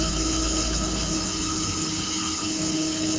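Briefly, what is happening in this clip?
Almig Variable 55 oil-injected rotary screw air compressor running on load at full output.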